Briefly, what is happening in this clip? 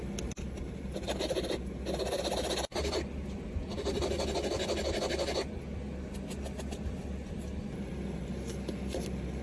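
A rotary tool's small abrasive disc runs against the metal of a pocket knife with a steady hum and hiss.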